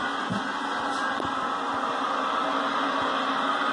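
Steady rushing background noise of stock cars running on track, heard through a televised race broadcast, with one sharp click about one and a half seconds in.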